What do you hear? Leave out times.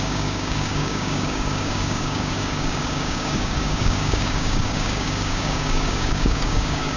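Jon boat's outboard motor running steadily under way.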